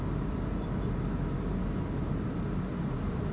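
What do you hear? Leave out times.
Steady engine and tyre noise of a car being driven.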